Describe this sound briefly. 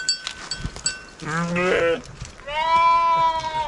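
Sheep in a flock bleating.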